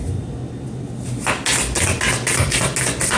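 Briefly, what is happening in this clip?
A deck of tarot cards shuffled overhand by hand.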